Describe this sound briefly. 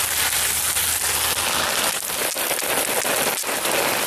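Food frying in hot oil in a pan.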